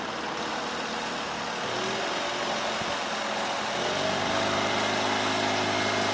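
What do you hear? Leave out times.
Narrowboat's engine running steadily under way.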